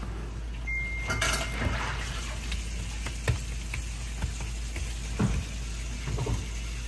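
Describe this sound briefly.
Kitchen clatter: scattered knocks and clinks of dishes and utensils over a steady background hiss.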